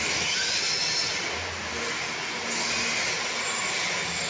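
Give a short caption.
Two electric RC drift cars sliding on a polished tile floor: the hard drift tyres hiss and squeal across the tile while the electric motors whine up and down in pitch, the sound swelling and easing in waves as the cars accelerate and slide.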